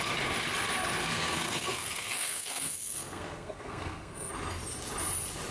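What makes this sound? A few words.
chains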